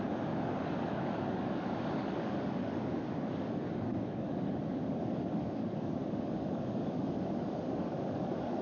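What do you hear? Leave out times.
Ocean surf from a hurricane swell: a steady rush of breaking waves and whitewater.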